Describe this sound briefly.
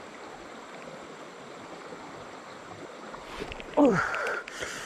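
Fast river water rushing steadily over a rapid.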